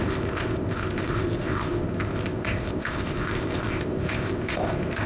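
A fork stirring and mashing tuna salad with mayonnaise in a plastic bowl: irregular clicks and scrapes against the bowl, about two a second, the loudest about four and a half seconds in.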